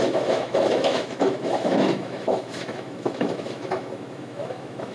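Scattered light knocks and clicks of things being handled, one sharper knock about two seconds in, thinning out toward the end.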